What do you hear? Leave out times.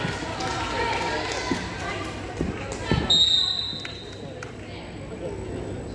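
Volleyballs being hit and bouncing on a gym floor: several sharp thumps.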